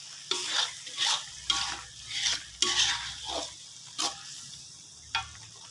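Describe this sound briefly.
Blended spice paste sizzling in hot oil in a wok while a metal spoon stirs it, scraping and clinking against the pan.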